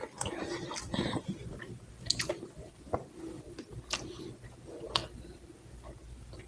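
A man chewing a mouthful of double cheeseburger, with wet, squishy mouth sounds and a sharp smack or click about once a second.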